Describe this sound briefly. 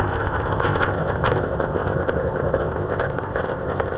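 Steady wind and road rumble picked up by a handlebar-mounted camera on a road bike riding fast in a group, with a faint steady hum.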